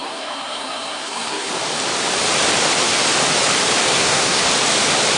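Pressurized spray rack's many water nozzles spraying onto a plastic sheet, a steady rushing hiss that grows louder over the first two seconds, then holds.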